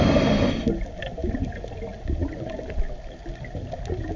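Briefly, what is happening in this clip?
Underwater.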